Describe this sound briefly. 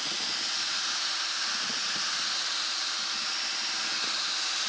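Power drill spinning a large mixing paddle through foamed cement slurry for aircrete, running steadily with a constant motor hum.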